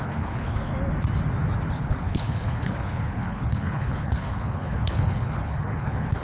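A volleyball being struck during a rally: about seven sharp slaps of hands and forearms on the ball, irregularly spaced, over a steady low rumble.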